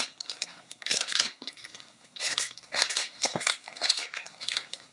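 A foil blind-bag pouch crinkling and crackling in the hands in irregular bursts as it is pulled and torn open at the top.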